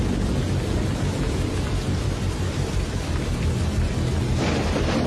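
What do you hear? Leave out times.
Thunderstorm.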